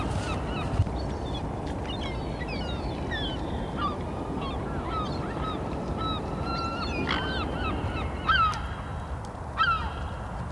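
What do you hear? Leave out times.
Canada geese honking.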